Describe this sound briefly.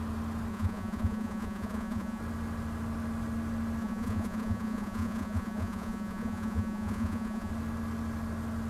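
John Deere 4430's six-cylinder turbo diesel running steadily under load, a constant drone heard from inside the tractor cab while it pulls a sprayer across the field.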